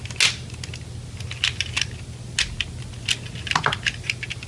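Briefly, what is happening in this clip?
Small plastic clicks and taps from handling a car radio's black plastic faceplate and a small screwdriver, scattered and irregular.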